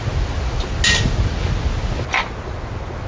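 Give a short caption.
Scattered clicks, taps and metal clinks of pots, a lid and utensils being handled on a small wood-burning camp stove.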